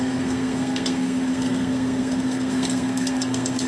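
Long acrylic fingernails scratching across bare skin on a man's upper arm in several short strokes, more frequent near the end, over a steady low hum.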